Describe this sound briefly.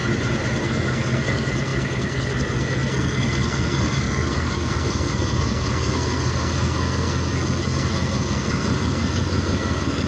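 Pakistan Railways GEU-20 (GE U20C) diesel-electric locomotive's twelve-cylinder diesel engine running, heard close beside the long hood.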